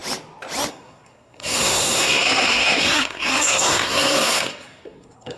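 Power drill boring holes through aluminum sheet, in two runs: one of about three seconds starting nearly two seconds in, and another starting near the end, the motor's pitch wavering under load. A few light clicks come before the first run.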